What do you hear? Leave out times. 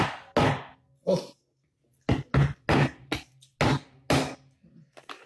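Kitchen knife striking a cooked lobster's shell against a cutting board to crack it open.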